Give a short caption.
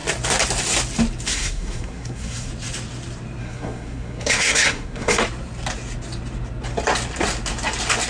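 Plastic shrink-wrap and cardboard of a Panini Select basketball hobby box being torn and opened, with irregular crinkling and rustling as the card packs are handled.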